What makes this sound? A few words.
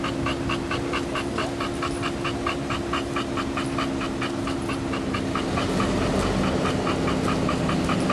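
dog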